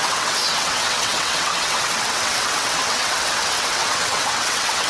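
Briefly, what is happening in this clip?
Steady rain falling, an even hiss.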